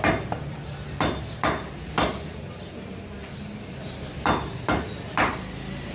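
Butcher's cleaver chopping beef on a wooden chopping block: a run of sharp chops in the first half, a pause of about two seconds, then three more chops in quick succession.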